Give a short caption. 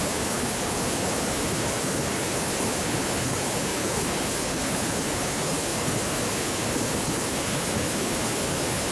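Whitewater of a waterfall rushing through a narrow rock gorge.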